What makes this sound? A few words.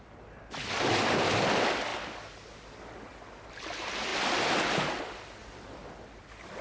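sea waves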